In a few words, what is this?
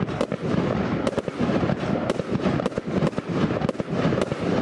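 fireworks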